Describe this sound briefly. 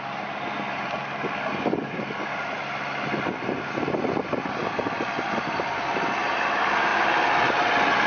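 Kubota tractor diesel engine running steadily under load, pulling a disc harrow through wet mud.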